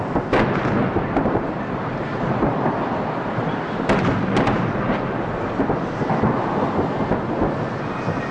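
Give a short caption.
Fireworks salute shells bursting overhead, their booms blending into a continuous rolling rumble.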